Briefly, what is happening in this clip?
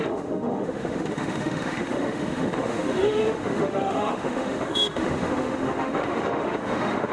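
Wind rushing over the microphone of a moving motorcycle, with the engine running underneath.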